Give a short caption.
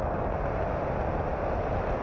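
Cessna 172's engine and propeller running steadily with wind rushing over an outside-mounted camera, as the plane comes in over the runway to land.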